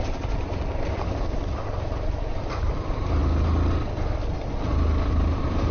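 Yamaha FZ-S V3's single-cylinder engine running as the motorcycle rides over a loose dirt and gravel track. The low rumble swells twice, about three and four and a half seconds in.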